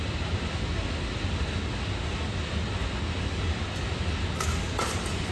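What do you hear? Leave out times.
Steady low hum of hall background noise.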